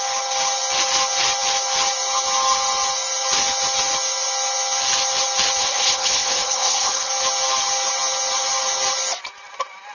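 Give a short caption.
Wood lathe running with a steady hum while a hand-held turning tool scrapes and cuts beads into a spinning wooden spindle.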